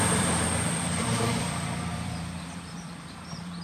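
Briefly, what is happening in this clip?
Diesel multiple-unit passenger train running through the station.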